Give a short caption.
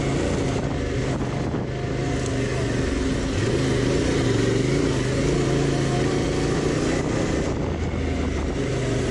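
A 2021 Yamaha Tenere 700's parallel-twin engine running while riding. Its pitch steps up and down as the throttle and gears change, over a rushing noise.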